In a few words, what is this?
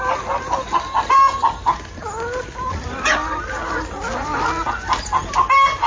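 chickens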